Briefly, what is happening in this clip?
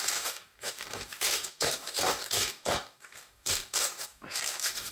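Baking paper lining a round cake pan crinkling and rustling in many short bursts as hands press and tuck it around a ring of dough.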